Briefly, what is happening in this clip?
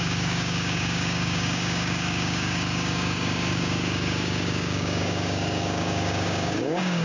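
1982 Yamaha XJ550 Maxim's air-cooled inline-four running steadily at a fast idle, set far too high, on its first run in the restoration.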